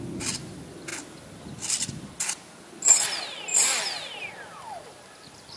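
Brushless 2205-2300kv RC motor with a 5-inch three-blade propeller, given two quick throttle blips about three seconds in. Each blip is a short loud whine whose pitch falls away as the prop spins down. Before that come a few brief buzzes from the 9 g servos moving the control surfaces during the pre-flight control check.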